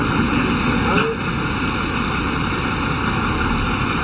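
Steady, loud running noise of a military truck's engine, with faint voices about a second in.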